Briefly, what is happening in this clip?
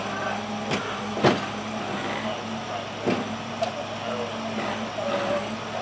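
Steady low hum of an idling vehicle engine.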